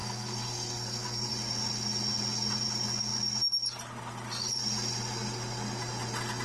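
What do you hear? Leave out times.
Drill press running with a sharp bit cutting a 3/8-inch hole through quarter-inch steel flat bar: a steady motor hum under a high cutting whine.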